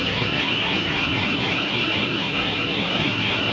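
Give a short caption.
Cotton ginning plant machinery running with a loud, steady din.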